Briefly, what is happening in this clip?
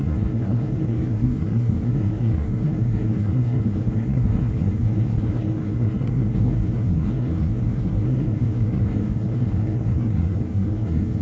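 Boeing 757-300 cabin noise on final approach: a steady low rumble of the engines and airflow, with faint steady tones above it.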